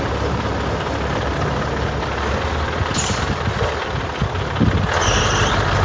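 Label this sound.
truck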